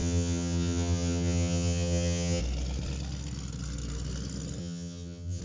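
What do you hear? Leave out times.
Chevrolet Camaro 1LE with an aftermarket camshaft.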